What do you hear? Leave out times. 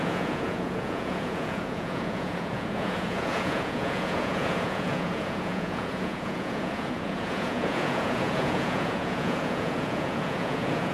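Open-ocean sea noise from a ship.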